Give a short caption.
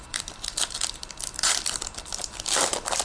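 Foil wrapper of a hockey card pack torn open and crinkled by hand.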